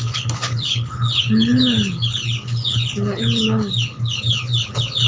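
Chicks peeping continuously: rapid, high, downward-sliding peeps, several a second, over a steady low hum.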